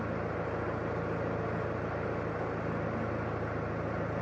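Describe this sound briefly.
Narrowboat diesel engine running steadily at cruising speed, a constant low drone heard from on board.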